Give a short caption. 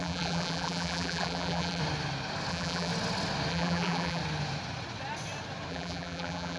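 Diesel engine of a heavily loaded dump truck revving up and down repeatedly as it strains to pull free from soft ground where it is stuck.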